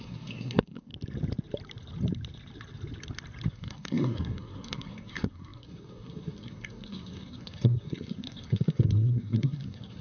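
Water heard underwater by a submerged camera: muffled, irregular surges of sloshing and gurgling, strongest around the middle and near the end, with scattered sharp clicks, the loudest about half a second in.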